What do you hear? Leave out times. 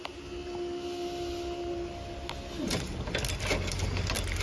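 Level crossing barrier's drive motor whining at a steady pitch as the boom rises.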